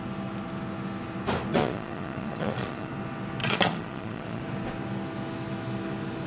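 A few short knocks of a kitchen knife on a plastic cutting board as a piece of cooked anglerfish is sliced, the loudest pair a little before halfway. A steady hum runs underneath.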